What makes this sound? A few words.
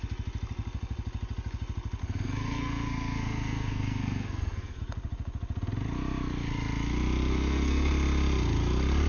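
motorcycle engine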